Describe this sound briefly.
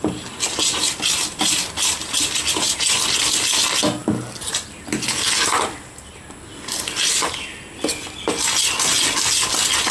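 A metal spoon stirring and beating cake batter of flour and egg in a stainless steel bowl.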